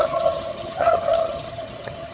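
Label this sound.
beagle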